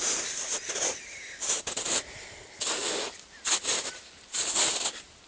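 Footsteps crunching through patchy snow and dry matted grass, a crunch every second or so.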